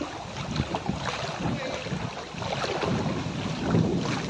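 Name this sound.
water splashing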